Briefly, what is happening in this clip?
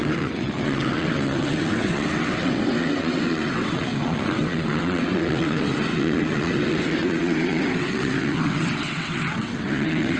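Several motocross bikes' engines revving hard and overlapping, their pitch rising and falling as the riders work the throttle.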